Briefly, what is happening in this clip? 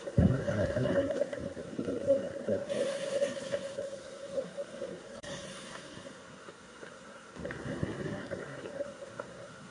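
Scuba diver breathing through a regulator underwater.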